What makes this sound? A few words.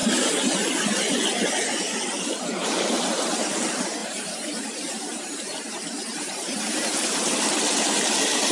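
stream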